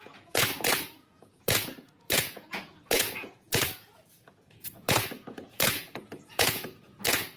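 A nail gun firing nails through pine pallet boards into a wooden frame. About a dozen sharp cracks come roughly every two-thirds of a second, with short gaps between them.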